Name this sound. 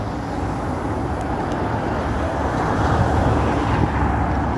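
road traffic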